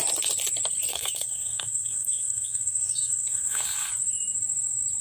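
Steady high-pitched insect drone, like crickets, with a few sharp clicks and rustles in the first second and a half and a short rustle near the four-second mark.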